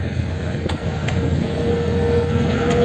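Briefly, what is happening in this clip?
Diesel railcar running close past over a level crossing: a steady low rumble with a few sharp clacks of the wheels.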